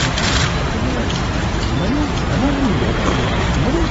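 Indistinct voices murmuring close by, in short rising and falling phrases, over a steady low outdoor rumble. There is a brief rustle right at the start.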